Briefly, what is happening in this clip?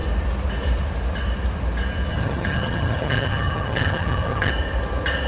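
Metrolink commuter train with an F59PHI diesel locomotive approaching and arriving at a station platform: a low rumble throughout.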